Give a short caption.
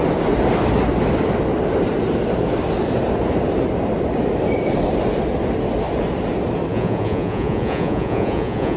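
New York City subway train pulling into an underground station, its steel wheels rumbling and clacking on the rails as the cars run past the platform.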